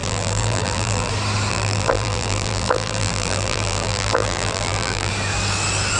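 Electric mini RC touring cars running around an outdoor track. Their motors give a faint high whine over a steady low hum, and three short sharp pips come a second or so apart.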